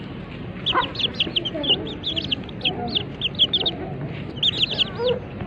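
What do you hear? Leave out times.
A flock of baby chicks peeping, many short high chirps in quick succession, with a mother hen clucking a few times among them.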